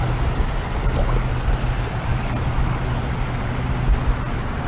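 Creek ambience: a steady wash of flowing water under a constant high-pitched insect drone, with a faint knock about three and a half seconds in.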